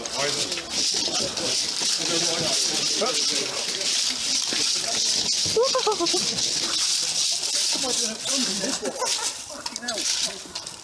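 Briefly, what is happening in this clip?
Footsteps and the rattle of carried gear as players move on foot, with laughter and scattered voices.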